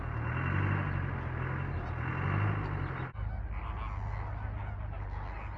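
A large flamingo flock calling: a dense, goose-like honking chorus over a steady low rumble. The sound breaks off for an instant and changes about three seconds in.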